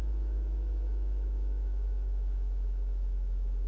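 Mitsubishi Lancer Evo VII's 2.0-litre turbocharged 4G63 four-cylinder idling steadily through a Kakimoto Kai Regu06&R exhaust, a low, even drone heard from inside the cabin.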